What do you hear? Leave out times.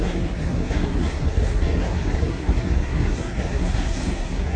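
R46 subway train pulling into an underground station and running along the platform.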